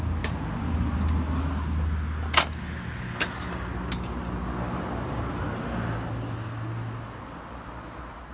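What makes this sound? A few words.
car engine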